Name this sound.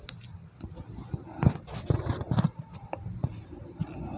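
kitchen utensils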